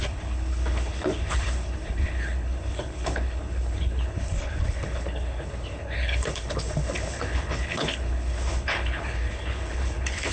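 A plastic battery cover being unclipped and lifted off a car's battery box: a few separate sharp plastic clicks and knocks a second or two apart, over a low steady rumble.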